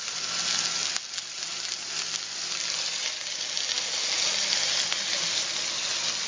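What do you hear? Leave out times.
Mahi-mahi fillets sizzling in a cast iron skillet of oil heated to smoke point, a steady frying hiss as the fish is seared for blackening.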